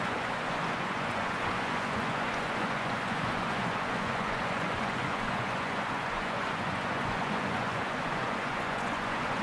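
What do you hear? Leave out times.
Shallow mountain river running over rocks: a steady, even rush of water.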